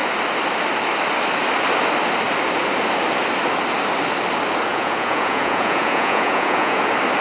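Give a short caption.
Ocean surf breaking and washing up the shallows in a steady rush.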